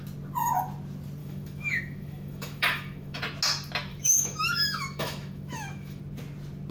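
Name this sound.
parrot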